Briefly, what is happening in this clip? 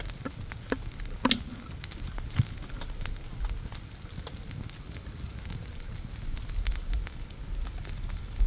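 Irregular wet crackles and ticks as fat and membrane are picked and peeled by hand from a skinned beaver carcass.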